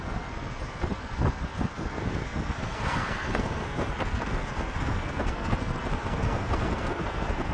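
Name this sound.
wind noise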